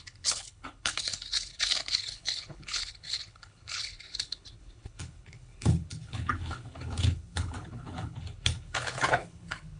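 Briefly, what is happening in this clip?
Hard plastic toy-food pieces clicking and tapping together as they are handled and pulled out of a thin clear plastic blister tray.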